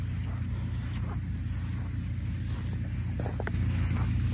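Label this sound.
wind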